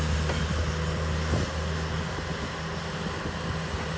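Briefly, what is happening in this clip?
Bobcat T300 compact track loader's diesel engine running hard as the machine drives and works dirt with its bucket.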